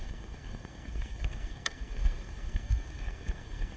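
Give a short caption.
Wind buffeting an action camera's microphone, a steady low rumble with irregular thumps.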